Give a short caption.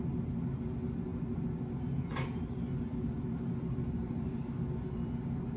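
Steady machine hum of commercial kitchen equipment running.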